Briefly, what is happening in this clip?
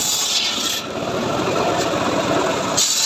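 A homemade circular saw bench cutting rain tree (trembesi) wood.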